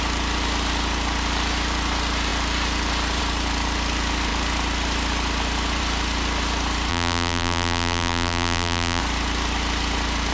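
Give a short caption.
Honda GX690 V-twin petrol engine running steadily under load, driving a 30-litre-per-minute 3000 psi Interpump, with the constant hiss of the high-pressure water jet spraying onto concrete.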